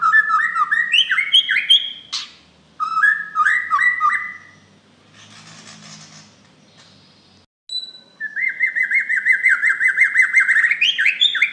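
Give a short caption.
Bornean white-rumped shama (murai batu) singing loudly.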